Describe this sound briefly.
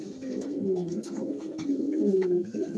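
Several domestic pigeons cooing at once, their low rising-and-falling coos overlapping without a break, with a few faint clicks among them.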